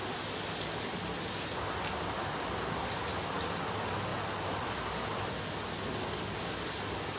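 Pen drawing lines on paper with faint scratching, and a few short, sharp clicks: one about half a second in, two close together in the middle and one near the end. A steady low background hum runs underneath.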